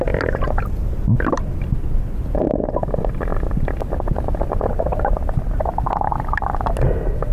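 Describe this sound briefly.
Underwater water noise against a camera housing: muffled gurgling and bubbling swells that come and go irregularly, with scattered small clicks.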